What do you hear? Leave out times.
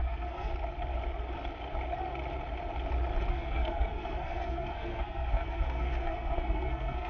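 Mountain bike rolling fast along a dirt forest trail, picked up by a handlebar-mounted camera: steady low wind rumble and tyre noise, with a few sharp knocks from the bike over bumps.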